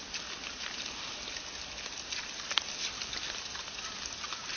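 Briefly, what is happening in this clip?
Wild boar and piglets crunching and rooting for corn kernels: scattered small clicks and crackles over a steady hiss.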